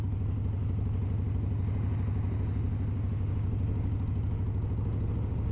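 Harley-Davidson Softail FXST's air-cooled V-twin engine running steadily as the motorcycle rides along a dirt road, with a low, even pulse.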